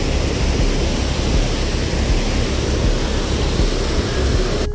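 Water pouring over a low dam spillway into the pool below: a loud, steady rush of falling water. It breaks off for an instant near the end.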